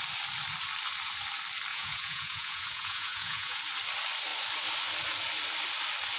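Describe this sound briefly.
Tilapia frying in coconut oil in a wok: a steady, even sizzle.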